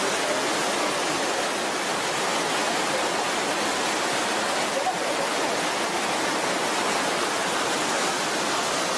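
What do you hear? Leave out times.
Mountain stream and cascade rushing close by: a loud, steady wash of water over rocks and a concrete spillway.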